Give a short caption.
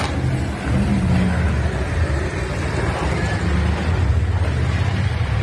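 Motor vehicle engine and traffic rumble, steady and low.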